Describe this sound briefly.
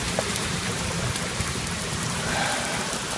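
A small campfire of damp timber burning, giving a faint steady hiss with scattered small crackles.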